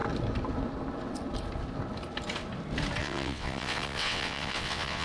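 Small wheels of a loaded hand truck and a kick scooter rolling over concrete and tile paving: a steady low rumble with scattered rattles and clicks from the frame and wheels.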